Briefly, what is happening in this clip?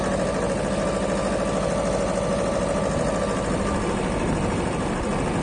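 Mahindra Jivo 245 DI mini tractor's two-cylinder diesel engine running steadily while driving, heard from the driver's seat with wind on the microphone.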